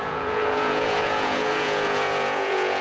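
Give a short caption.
Holden Commodore ute's V8 at full throttle down a drag strip.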